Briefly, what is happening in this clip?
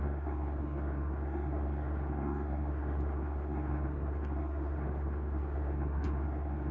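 Steady cabin noise of a Boeing 737-800 in cruise, heard from a window seat: a constant low drone under the rush of air.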